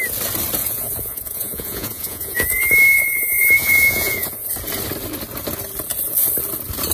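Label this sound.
whistle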